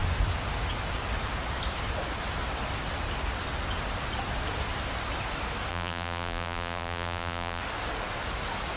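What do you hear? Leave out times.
A steady, even hiss like falling rain.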